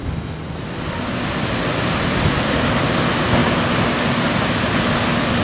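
Flood-swollen river water pouring over a dam spillway: a steady rush of water that swells up about a second in after a short click.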